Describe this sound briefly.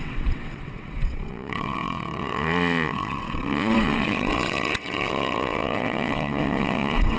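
KTM 250 SX-F four-stroke single-cylinder motocross engine revving up and falling off again and again as it is ridden hard through the gears, with a few sharp knocks along the way.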